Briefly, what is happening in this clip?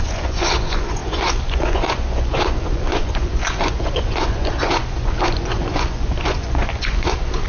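Close-miked chewing of a mouthful of raw leafy greens with snail-meat laab: many short, crisp crunches.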